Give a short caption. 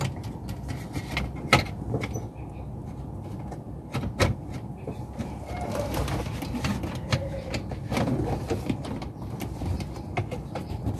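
Scattered small clicks and taps of a hand tool and plastic and metal parts as a broken, jammed car gear shifter assembly is worked on by hand.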